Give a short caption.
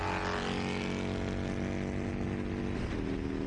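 Sportbike engine running steadily at road speed under heavy wind rush on the microphone.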